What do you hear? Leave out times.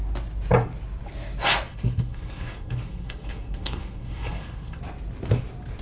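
Tarot cards being shuffled and laid down on a cloth-covered table: soft scattered flicks and taps, with a few louder slaps, over a faint steady low hum.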